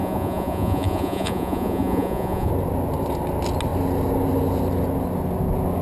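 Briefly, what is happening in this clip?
A steady low rumble with a few sharp, light clicks scattered through it, as of a climber's gear and hands knocking on granite.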